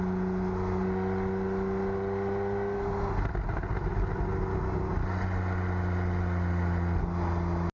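Porsche 911 (991) flat-six engine heard at the tailpipes of its factory Porsche Sports Exhaust while driving. It runs as a steady drone that rises slightly in pitch, breaks briefly about three seconds in, then holds steady again until it cuts off abruptly near the end.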